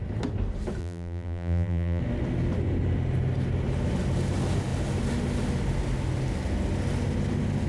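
A sailboat's inboard diesel engine running hard under throttle, getting louder about one and a half seconds in and holding steady. The boat stays put because its keel is aground in the mud.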